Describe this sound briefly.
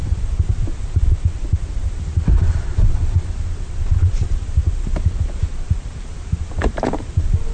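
Wind buffeting the microphone in an uneven low rumble, with a few sharp clicks.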